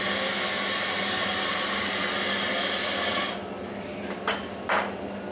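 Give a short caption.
A workshop machine's steady motor drone.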